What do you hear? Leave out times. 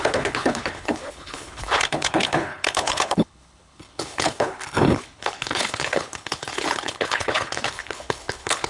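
Paintball markers firing in rapid strings of sharp pops.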